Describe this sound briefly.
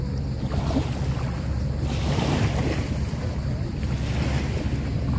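Small waves washing in over a pebble beach, swelling up several times, over a low wind rumble on the phone's microphone.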